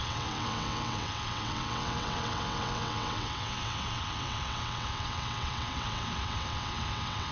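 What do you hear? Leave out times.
Tattoo machine running with a faint, steady electric hum while lining into practice skin.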